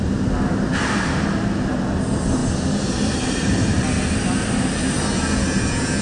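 Steady background hiss with a faint low hum underneath; the hiss shifts in tone about half a second in and grows brighter about three and a half seconds in.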